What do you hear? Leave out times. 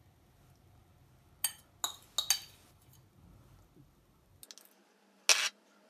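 Metal fork clinking and scraping against a ceramic bowl and on toast while mashing and spreading avocado: a string of irregular sharp clinks with short quiet gaps between.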